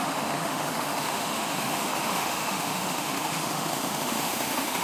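Model aeroplane motor running steadily in flight, heard from the ground at a distance.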